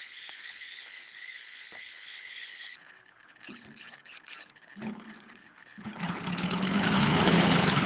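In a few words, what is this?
model aircraft engine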